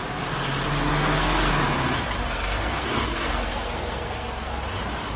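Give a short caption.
A motor vehicle driving past.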